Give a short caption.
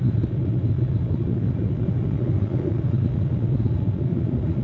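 Steady low rumble of outdoor background noise on the nest-cam microphone.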